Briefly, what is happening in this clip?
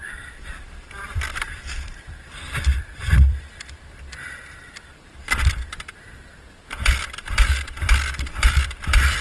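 Irregular thumps, knocks and scrapes from the dirt bike being handled on a rocky trail, with the Yamaha YZ250F's engine not running.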